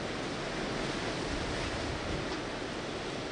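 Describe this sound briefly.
Heavy surf from Hurricane Ian's swell breaking along the beach, heard as a steady rush of noise, with wind.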